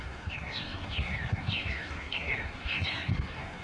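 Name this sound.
bird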